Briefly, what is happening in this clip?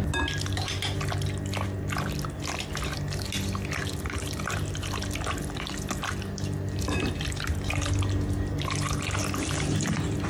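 Metal spoon stirring raw chicken pieces with spices and ginger-garlic paste in a glass bowl: faint wet mixing sounds with many quick clicks and taps of the spoon against the glass, over a low steady hum.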